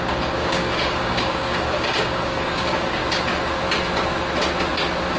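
Scattered sharp clicks and ticks, several a second at irregular spacing, over a steady low hum.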